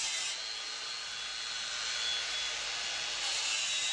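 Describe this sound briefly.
Angle grinder with an 80-grit sanding disc sanding the hollow of an ash bowl blank. A steady, slightly wavering motor whine runs under it.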